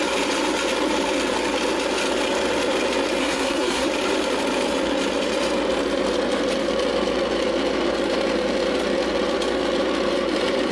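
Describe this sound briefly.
Portable electric dry mill grinder running steadily under load, its grinding plates milling grain into fine powder. It is a loud, even machine drone with no break or change.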